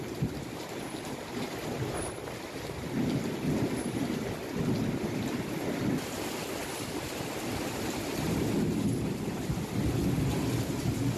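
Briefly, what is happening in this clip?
Heavy tropical downpour pouring steadily onto pavement and parked vehicles.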